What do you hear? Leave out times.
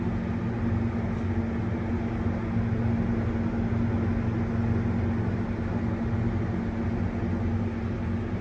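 Wall-mounted exhaust fan running steadily: a constant motor hum under the even rush of moving air.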